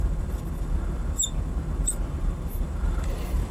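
Marker tip squeaking faintly as it draws on a glass lightboard, with two short high squeaks about one and one and a half seconds in, over a low steady hum.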